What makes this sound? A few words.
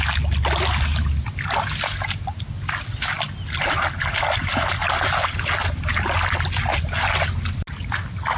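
footsteps in grass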